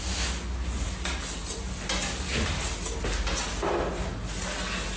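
Steel trowel scraping and spreading decorative marble-effect plaster across a wall, in several short irregular strokes.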